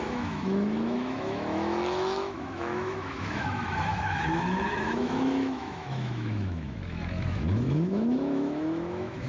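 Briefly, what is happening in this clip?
Cars spinning donuts.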